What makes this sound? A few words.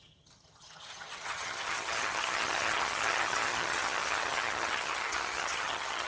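audience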